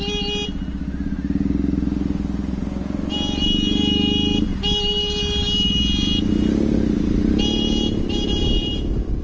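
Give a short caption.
Motorcycle engine running as the bike pulls away and rides on, with its horn honked in groups of beeps.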